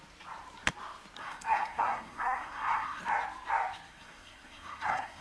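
Shih Tzu making short, evenly repeated calls, about two a second, starting about one and a half seconds in. A single sharp click comes about half a second in.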